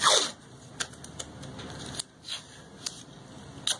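Blue painter's tape pulled off the roll with a short zip just after the start, followed by scattered light clicks and taps from handling.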